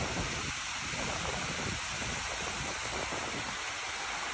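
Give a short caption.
Fountain jets splashing into a pool.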